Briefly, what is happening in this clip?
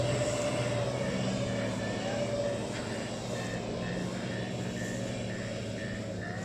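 Land Rover off-road vehicles' engines droning steadily as they drive off along muddy tracks, fading as they pull away.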